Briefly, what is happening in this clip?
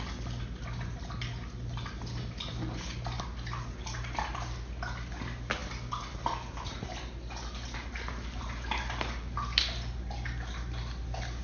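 Puppies lapping and chewing: a scatter of small wet clicks and smacks over a steady low electrical hum.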